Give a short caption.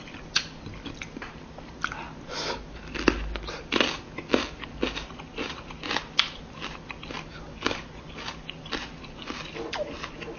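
Close-miked eating of spicy beef soup with rice: steady chewing and wet mouth clicks.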